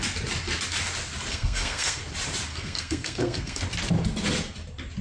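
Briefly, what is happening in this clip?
A small terrier jumping down from a wooden window seat and scrambling across a hard floor and back up: claws clicking and scrabbling on wood.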